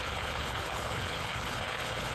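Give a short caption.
Sukiyaki simmering and sizzling in a cast-iron pot on a tabletop burner: a steady hiss.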